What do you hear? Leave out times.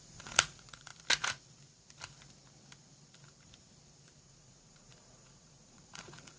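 Plastic pieces of a custom-modded four-layer Super Square-1 puzzle clicking and clacking as its layers are turned by hand, in irregular clusters with a few louder clacks.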